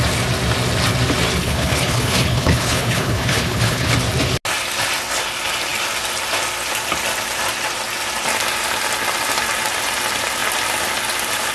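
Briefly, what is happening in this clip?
Ground pork, onion and gochujang sauce sizzling in a nonstick frying pan while being stirred with a wooden spoon, with occasional light taps and scrapes of the spoon on the pan.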